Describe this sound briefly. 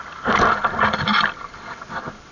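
Water splashing and sloshing around a sit-on-top kayak in shallow water, in irregular bursts from wading and paddle strokes, with a few sharp knocks on the hull.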